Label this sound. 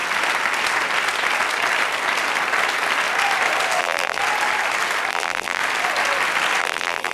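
audience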